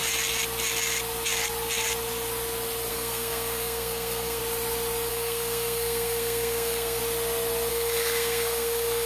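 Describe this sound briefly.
Electric nail drill running at a steady pitch while its thin bit grinds down a thick, fungus-infected toenail.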